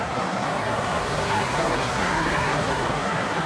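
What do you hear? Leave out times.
Heavy-haul truck with its multi-axle low-loader trailer, its diesel engine running with a steady hum over road traffic noise.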